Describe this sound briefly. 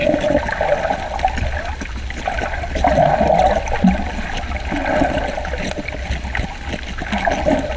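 Water gurgling and sloshing around a snorkeler's camera in irregular swells.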